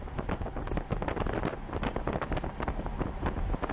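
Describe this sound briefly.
Wind buffeting the microphone and road noise from a moving car, with the engine and passing traffic.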